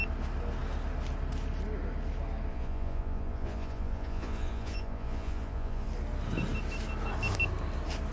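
Diesel engine idling with a steady, even low rumble. Two runs of short high beeps sit over it: three quick beeps near the start and about seven in a row near the end.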